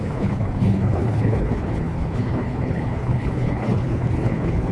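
Motorcycle engine running steadily under way, heard from a camera mounted on the bike, with rushing air noise. The engine note shifts slightly about two seconds in.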